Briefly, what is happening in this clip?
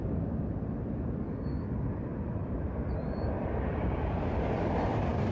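Outdoor rumble of road traffic.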